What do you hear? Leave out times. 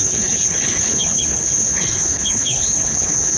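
Insects calling in one steady, unbroken high-pitched whine.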